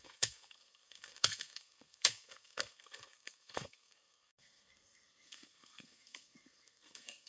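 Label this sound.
crinkling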